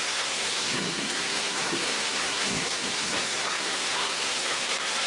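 Heavy rain pouring steadily onto trees and a grassy lawn: a dense, even hiss of a tropical downpour.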